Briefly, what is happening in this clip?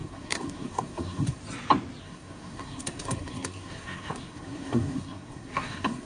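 Socket wrench on a long extension and universal joint tightening the nut of a threaded-rod puller that presses a Jeep Dana 30 upper control arm bushing out of its axle bracket. Faint scattered clicks and creaks.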